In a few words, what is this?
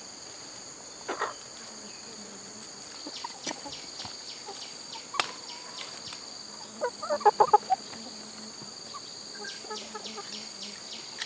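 insects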